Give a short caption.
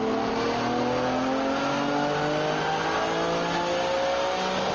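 Turbocharged BMW S54 straight-six in an E30 M3 making a full-throttle pull on a chassis dyno.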